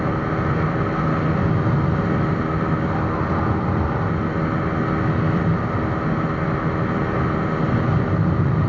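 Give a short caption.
Honda 150 cc single-cylinder four-stroke motorcycle engine running hard at a steady high speed, with wind noise rushing over the microphone.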